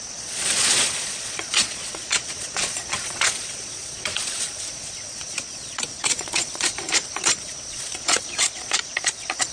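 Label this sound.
chopping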